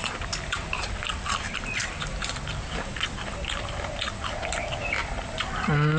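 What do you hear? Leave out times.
A person chewing a green hog plum (Spondias pinnata) slice: irregular sharp crunches and mouth clicks.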